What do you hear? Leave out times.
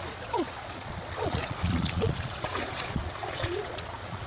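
Splashing and sloshing of shallow muddy water as long wooden sticks are jabbed into a grassy bank, coming in irregular bursts with scattered knocks.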